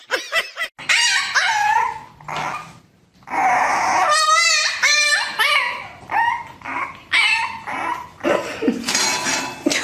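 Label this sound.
dog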